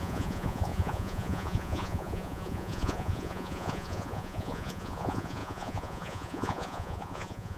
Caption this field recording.
lapping waves of the ijsselmeer, the city, the country & me: june 20, 2011